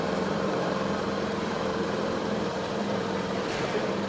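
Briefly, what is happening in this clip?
Hidea HDF6HS four-stroke 6 hp outboard motor running steadily with its fuel supply cut off, burning off the petrol left in the carburettor before storage.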